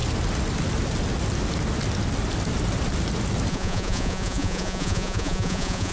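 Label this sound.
rain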